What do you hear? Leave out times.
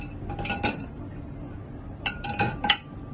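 Ceramic plates clinking against each other and the dishwasher's wire rack as they are loaded into the bottom rack, in four short clusters of clinks with brief ringing. A steady low hum runs underneath.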